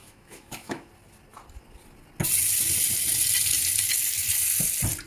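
Kitchen tap turned on and running into a stainless-steel sink for about three seconds, starting suddenly partway through and shut off near the end, with a few light knocks before it.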